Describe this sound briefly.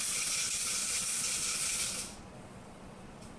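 A cocktail double-strained from a metal shaker through a fine strainer into a glass.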